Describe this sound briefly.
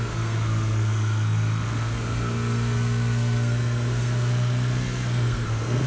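2007 Holden Astra AH's engine revved in four quick blips that fall back each time.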